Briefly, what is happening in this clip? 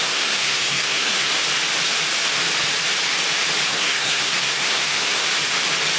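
Water rushing and splashing steadily, an even hiss that never pauses or changes.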